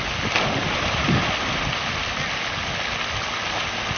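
A chocolate Labrador splashes into lake water about half a second in after leaping off a dock. A steady rushing hiss of water and wind runs under it.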